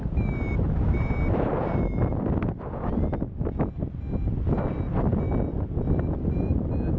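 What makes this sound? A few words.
variometer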